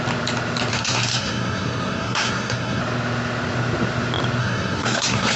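Sharp clicks and taps from thumbs working a small handheld device: a quick cluster about half a second in, one louder single click midway, and another cluster near the end.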